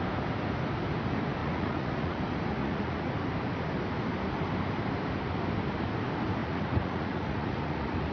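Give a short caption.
Steady, unbroken rushing of Victoria Falls and the Zambezi River churning in the gorge below.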